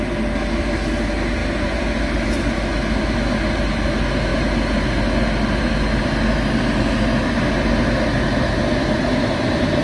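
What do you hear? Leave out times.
WAG-9 electric locomotive hauling a loaded freight train of open coal wagons, approaching and passing. It makes a steady rumble of wheels on rail that grows gradually louder as the train draws near.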